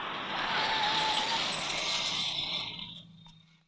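Engines and tyre noise of a small convoy of jeeps and a car driving along a road, fading away over the last second.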